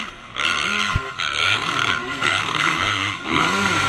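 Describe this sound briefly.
KTM 125 two-stroke motocross bike's engine being ridden hard, its pitch climbing and dropping over and over as the throttle is opened and shut through the gears.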